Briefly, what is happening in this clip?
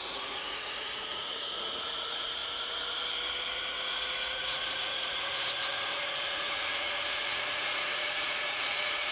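A laptop cooling fan being blown clean with air.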